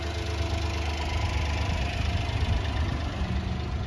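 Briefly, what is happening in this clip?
Honda Acty truck's small three-cylinder engine idling steadily.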